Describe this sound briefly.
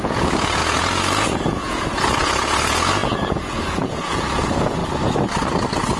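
Diesel engines of a crawler tractor and a stuck crane truck running hard under load as the tractor hauls the truck out of deep snow on a tow cable.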